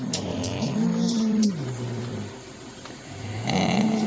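Domestic cat making a long, low call that rises and falls in pitch, lasting about two seconds, with a second one starting near the end.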